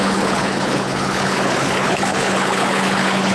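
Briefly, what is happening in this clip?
Small ocean waves washing in between rocks onto a sandy shore.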